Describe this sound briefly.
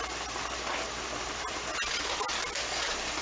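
Ground beef frying in a skillet: a steady sizzling hiss.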